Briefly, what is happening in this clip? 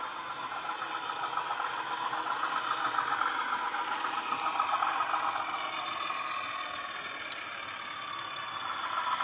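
Soundtraxx Econami DCC sound decoder playing its Class 37 diesel sound through the speaker of a Bachmann model Class 37.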